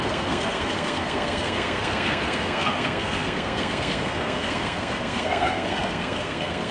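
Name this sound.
freight train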